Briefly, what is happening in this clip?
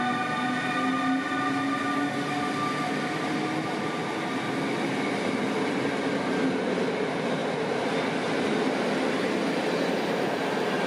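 PKP Intercity EU160 Griffin electric locomotive pulling out with a passenger train.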